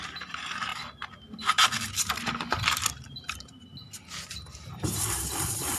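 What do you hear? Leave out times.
Fine 400-grit sandpaper rubbing against the inside of a scooter's steel clutch bell, smoothing scoring off the drum's friction surface.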